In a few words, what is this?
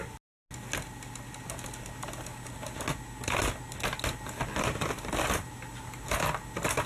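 toy bus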